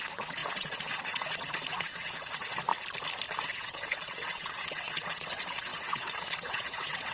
Mosebacke Torg, Fontänen 1m
The Fountain 1m at Mosebacke Torg for World Listening Day.